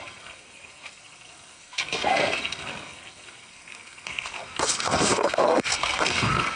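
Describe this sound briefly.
A steel shovel digging into packed soil and buried debris.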